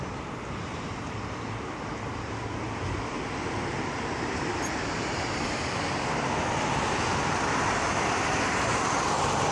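Road traffic: a steady wash of car engines and tyre noise that builds as vehicles approach, loudest near the end.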